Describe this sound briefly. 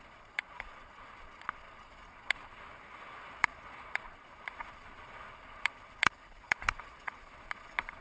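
Downhill mountain bike rolling fast over a rocky dirt and gravel trail: tyres crunching on loose stones.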